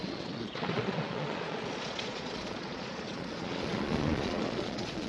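Steady hiss of a pump-fed high-pressure hose spraying fresh water onto a Mercedes Unimog's portal axle hub, growing stronger about half a second in. The spray is rinsing salt water off the portal axles.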